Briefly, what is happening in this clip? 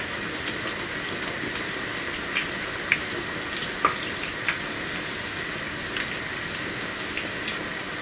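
Gram-flour and potato pakoras deep-frying in hot oil in a frying pan: a steady sizzle with many small crackling pops.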